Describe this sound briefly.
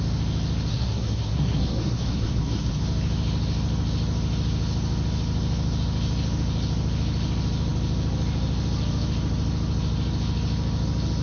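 Steady low machine hum that never changes, with a faint constant high tone above it.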